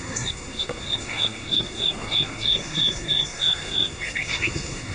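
A bird calling in a steady run of about a dozen short, falling notes, about three a second, followed by a few quicker, lower notes near the end.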